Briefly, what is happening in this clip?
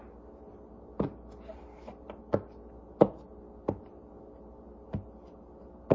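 Silicone pop-it fidget toy having its bubbles pressed in one by one with the fingertips, each giving a sharp pop.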